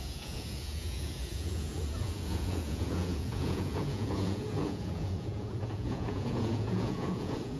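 Hanshin Railway 8000 series electric train pulling out of the station, a low rumble that grows louder as it picks up speed, with the wheels clacking over rail joints and points from about midway.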